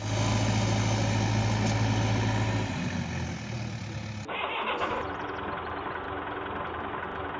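A vehicle engine running steadily. Its note shifts about two and a half seconds in and changes abruptly about a second and a half later.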